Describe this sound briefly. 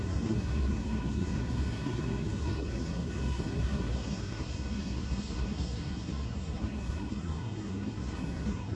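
Covered hopper cars of a freight train rolling past a grade crossing: a steady, loud rumble of wheels on rail, with a few steady high tones over it.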